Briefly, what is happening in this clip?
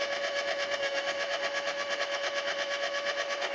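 Baratza Encore conical burr coffee grinder running empty.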